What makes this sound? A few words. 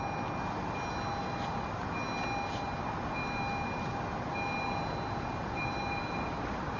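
railroad bell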